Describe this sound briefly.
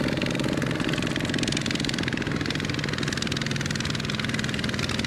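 Two-wheel walking tractor's single-cylinder diesel engine running steadily under load as the bogged tractor drives its wheels through mud, pulling a loaded trailer.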